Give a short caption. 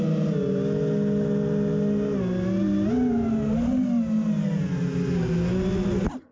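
Five-inch FPV freestyle quadcopter's brushless motors whining, the pitch rising and falling as the throttle changes.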